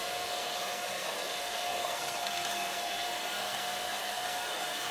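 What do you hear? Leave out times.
Electric hand mixer running steadily, its beaters whipping instant cappuccino, sugar and hot water in a glass into dalgona foam that is starting to thicken. It makes a continuous motor whine with one steady high tone.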